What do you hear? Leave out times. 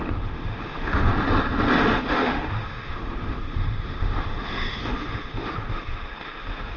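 Snowboard sliding and scraping over packed snow, with a low rumble of wind buffeting the microphone.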